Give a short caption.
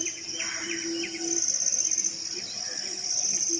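Roosters crowing several times over a steady, evenly pulsing insect chorus, with small birds chirping in between. This is early-morning outdoor ambience.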